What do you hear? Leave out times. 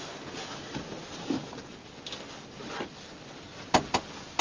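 Rustling and handling noise.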